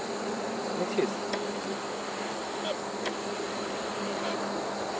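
Steady chorus of night insects, with a few faint clicks.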